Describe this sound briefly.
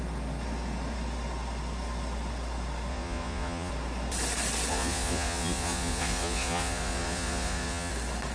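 Kitchen work at a pot of water on the boil: a steady low hum with a few short knocks.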